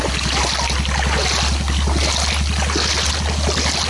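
Engine of a small motor boat (pompong) running steadily under way: a low, even drone with a fast regular beat, over a steady hiss of water and wind.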